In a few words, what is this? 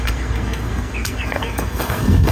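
nut cracking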